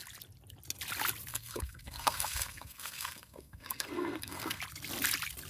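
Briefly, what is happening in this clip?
Wet squelching and sloshing of feet moving through soft tidal mud and shallow water, mixed with a long-handled metal crab hook being jabbed and dragged through the mud. Irregular splashes, sucks and scrapes come one after another.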